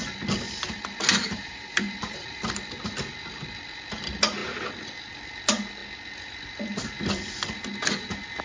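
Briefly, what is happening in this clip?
Automatic wax injection machine for jewelry molds running its cycle: its air-driven cylinders and mold gripper give irregular clicks and clacks with short low knocks, over a faint steady whine.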